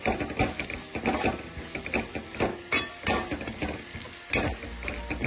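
A metal spatula scraping and knocking against a metal kadhai, stirring masala spices into frying onions and oil: irregular strokes, two or three a second, the loudest a little after three seconds in and again past four seconds.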